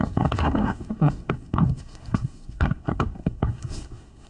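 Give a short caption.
Close-up tapping and rubbing by hands on the camera or microphone, irregular clusters of quick taps and rustles.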